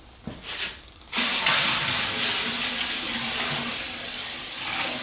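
Fermented plum wash poured from a bucket into the boiler of a home-made still, a steady splashing rush of liquid that starts suddenly about a second in and tapers off near the end.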